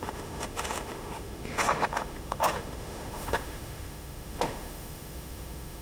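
A match struck on its box: a couple of short scrapes, then a sharp strike as it lights about two and a half seconds in, and a single light click a couple of seconds later. All of it is faint.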